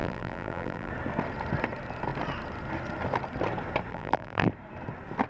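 Plastic Blu-ray and DVD cases clacking and knocking together as they are flipped through by hand in a bin, over a steady background hum. The clicks come faster and louder in the second half.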